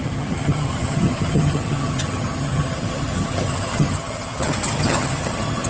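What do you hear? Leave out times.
Massey Ferguson 6480 tractor's diesel engine running steadily under load as it pulls a mounted reversible plough through the soil. Irregular low buffeting sounds over it, from wind on the microphone.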